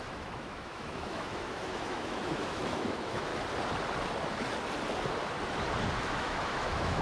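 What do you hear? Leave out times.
Sea waves washing over and breaking against shoreline rocks, with wind buffeting the microphone.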